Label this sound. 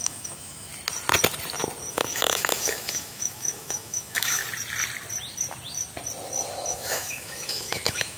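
insect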